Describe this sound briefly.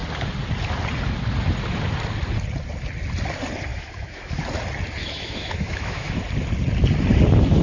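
Wind buffeting the microphone over small waves lapping at a rocky shore.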